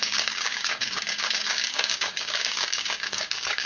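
Ice cubes rattling rapidly and steadily inside a metal cocktail shaker shaken hard by hand, chilling the drink.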